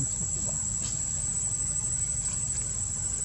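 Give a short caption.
Steady high-pitched drone of an insect chorus, with a constant low rumble underneath.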